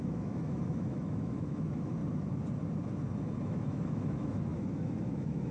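Fixed-wing surveillance aircraft's engines heard from inside the cabin as a steady, even drone that does not change.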